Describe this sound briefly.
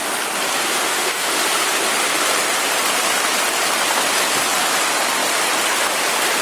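River water rushing and foaming over rock ledges close below, a steady loud whitewater rush.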